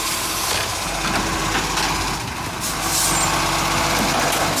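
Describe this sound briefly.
Diesel engine of a side-loading garbage truck running as the truck moves slowly close by.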